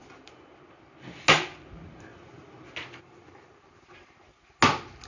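Sharp clicks of plastic push-fastener pins snapping into plastic screws on a metal bracket: one about one and a half seconds in, a fainter one near three seconds, and the loudest near the end.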